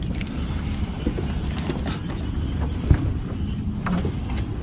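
Low rumbling handling and wind noise on a GoPro's microphone, with a few faint clicks and knocks and one sharp thump about three seconds in.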